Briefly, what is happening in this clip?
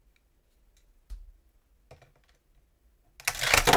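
Hard plastic clicks, knocks and rattles as a toy fire truck's grey plastic ladder is handled, after a quiet start.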